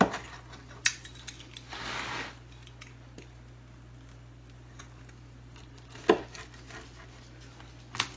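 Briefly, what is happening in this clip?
Metal pizza wheel cutter rolling and pressing through a deep-dish pizza's crust onto a wooden cutting board.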